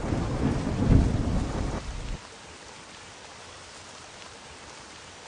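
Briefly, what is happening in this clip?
A thunder rumble over steady rain.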